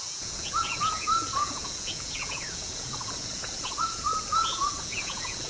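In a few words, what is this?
bird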